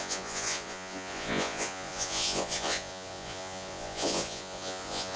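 Plastic squeeze tube of grated garlic being handled and squeezed over a bowl: plastic crinkling with a scatter of small sharp clicks and taps.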